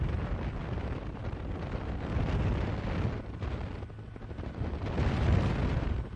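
Wind buffeting the microphone from a moving car, a heavy rushing noise that swells and eases in gusts.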